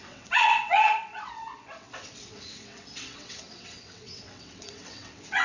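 A dog barks twice in quick succession about half a second in, then gives one shorter bark near the end.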